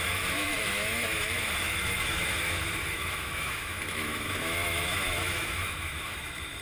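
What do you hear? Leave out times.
Kawasaki KDX200 single-cylinder two-stroke dirt bike engine revving up and down as it is ridden along a trail, heard from the rider's helmet.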